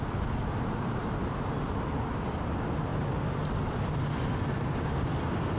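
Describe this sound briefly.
Road traffic noise.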